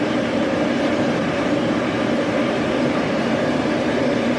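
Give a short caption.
Dog grooming dryer running steadily, blowing air through its hose nozzle: a loud, even rush of air with a steady low hum beneath it.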